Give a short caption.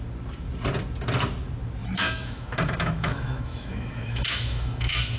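Eaton circuit breakers being switched on one after another to power up the equipment.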